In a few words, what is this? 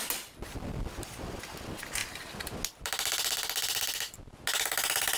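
metal tapping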